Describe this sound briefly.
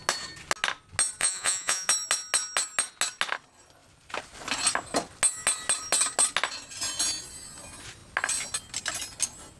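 Blacksmith's hand hammer striking a red-hot steel tine of a multi-hook fishing hook on a small steel anvil, forging it to shape.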